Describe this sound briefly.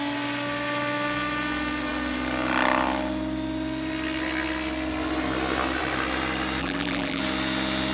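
Align T-Rex 800 RC helicopter carrying a spray tank, flying: a steady rotor-and-drive drone that grows louder as it passes close.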